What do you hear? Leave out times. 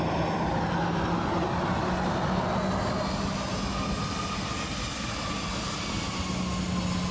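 Twin jet engines of an Airbus A320-family airliner running at low taxi power close by: a steady roar with a high whine.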